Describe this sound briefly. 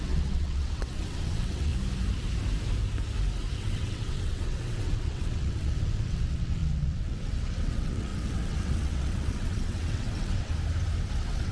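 City street traffic: a steady low rumble of passing cars.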